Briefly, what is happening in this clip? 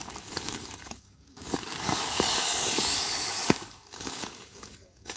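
Clear vinyl beach ball being squeezed flat by hand as it deflates: the thin plastic crinkles and crackles throughout.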